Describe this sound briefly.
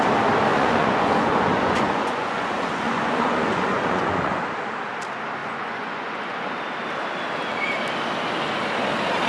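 Road traffic on a wide multi-lane street: a steady wash of passing cars and tyre noise.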